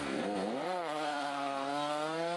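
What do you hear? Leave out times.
Rally car engines revving hard through a bend, the note climbing and falling steeply again and again as the drivers change gear and come off and back onto the throttle. Four short passes by different cars follow each other.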